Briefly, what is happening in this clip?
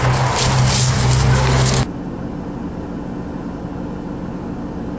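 Outdoor street ambience.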